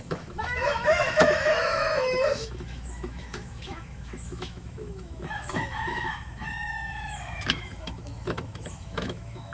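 A rooster crowing twice: a long crow about half a second in, then a second, fainter crow near the middle. Scattered small clicks and knocks run underneath.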